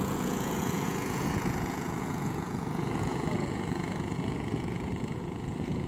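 The small engines of a pack of dirt-track racing karts running at speed together, a steady engine drone.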